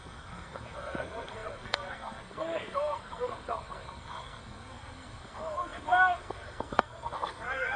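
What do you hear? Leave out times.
Players and spectators shouting and calling out across an outdoor ball field.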